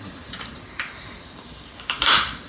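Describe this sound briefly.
Sharp plastic clicks, snaps and taps as a Kindle e-reader's screen is pried off its frame with a plastic pry tool on a plastic cutting board. They come at irregular intervals.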